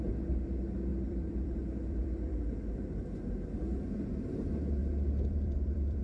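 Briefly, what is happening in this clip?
Car engine and road noise heard from inside the moving car: a steady low rumble, with an engine hum that shifts a little in pitch now and then.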